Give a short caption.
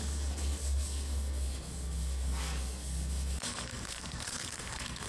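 A low hum with faint rubbing.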